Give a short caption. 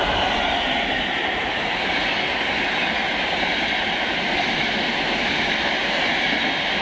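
Intercity train with E414 electric locomotives passing close by.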